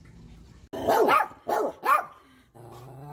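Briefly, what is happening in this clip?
A small white long-haired Maltese-type dog and a brown pit bull–type dog barking in repeated bursts of several barks each.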